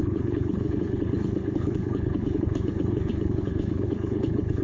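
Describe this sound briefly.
Dirt bike engine running steadily at an even speed, a fast, dense firing rhythm with no revving up or down.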